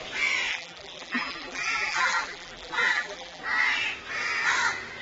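Crows cawing: a run of about seven short, harsh caws, one after another.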